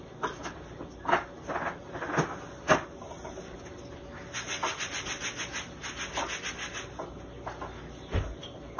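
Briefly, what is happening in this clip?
Cloth wiping and rubbing a hard kitchen surface, with scattered light knocks and clicks of things being handled.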